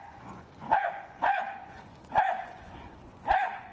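Jack Russell terrier barking at a remote-controlled toy car: about five short, sharp single barks spaced roughly a second apart.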